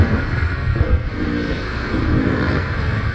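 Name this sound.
motorcycle engine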